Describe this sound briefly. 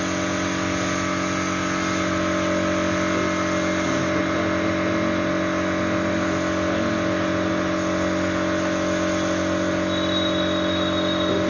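Air compressor motor running steadily under the hiss of a compressed-air spray gun spraying wood polish, the hiss swelling and easing as the trigger is worked in passes.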